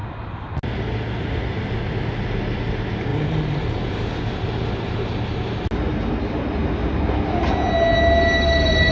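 Bielefeld Stadtbahn light-rail trams at stops: a steady low hum from a tram standing with its doors open, broken twice by abrupt cuts. Near the end, as a tram moves along the street, a steady high whine and a slowly falling tone come in, and the sound grows louder.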